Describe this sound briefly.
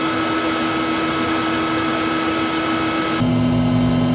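xTool P3 CO2 laser engraver running an engraving job.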